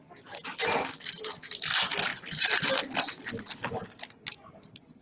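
Foil trading-card pack wrapper being torn open and crinkled, a dense crackle for a few seconds. After that come a few light scattered ticks as the cards are handled.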